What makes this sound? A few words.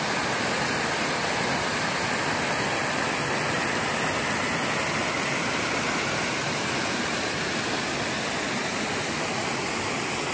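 waterfall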